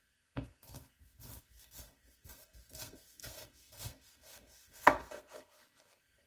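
Chef's knife shredding a raw green cabbage head on a bamboo cutting board: crisp slicing strokes through the leaves, each ending in a knock of the blade on the wood, at about two to three a second and irregular, with a louder stroke about four and a half seconds in.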